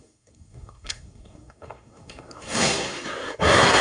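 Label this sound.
noodle slurping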